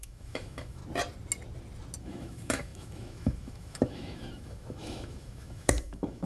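Wire coat hanger being worked with pliers to cut off its hook: scattered clicks and small metal clinks, the sharpest about six seconds in.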